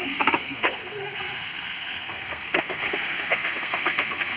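Tomato pieces sizzling in hot oil in a metal kadai. A spatula stirs and mashes them, with scattered clicks and scrapes against the pan.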